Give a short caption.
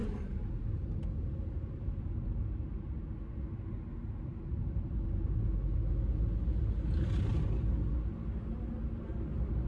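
Inside the cabin of a moving Suzuki car: a steady low rumble of engine and road noise. Several brief rushes as oncoming vehicles pass.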